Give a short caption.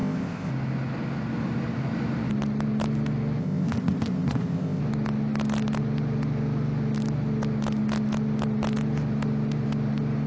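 Turbocharged drift car engine held at a steady high rev on a chassis dynamometer, its driven wheels spinning the rollers, with scattered sharp crackles over the steady drone.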